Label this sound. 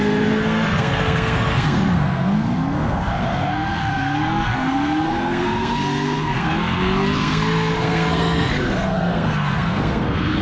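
drift car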